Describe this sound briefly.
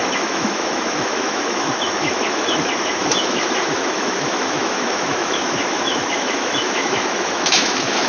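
Forest ambience: insects droning on one steady high note over an even rushing background.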